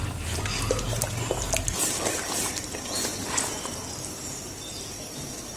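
Silicone spatula stirring a thin tomato sauce in a non-stick pot: soft scrapes and light clicks against the pot, over a low hum that stops about one and a half seconds in.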